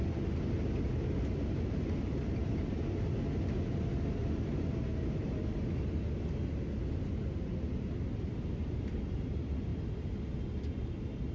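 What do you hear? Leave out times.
Boeing 777-200LR landing, heard from inside the cabin: a steady rumble of GE90 engines and airflow.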